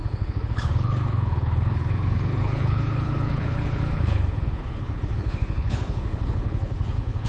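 Yamaha MT-15's 155 cc single-cylinder engine running at low revs through its stock exhaust, a steady fast-pulsing note that eases off slightly a little past halfway.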